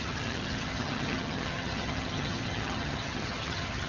Maribor, Koroska cesta, Vinarjski potok - stream in tube under stret
Vinarjski potok, a little stream coming from the Vinarje area, crosses the street here in a big tube.
(SD702 AT BP4025)